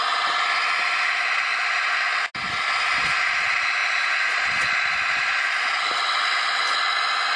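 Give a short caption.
RC model tractor's Benedini sound module playing a diesel tractor engine through a small onboard speaker, running steadily with slight rises and falls in pitch.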